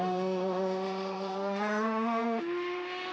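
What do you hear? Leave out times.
Hillclimb racing cars, a closed GT car and open sports prototypes, accelerating uphill in succession, their engines revving up and dropping back through gear changes.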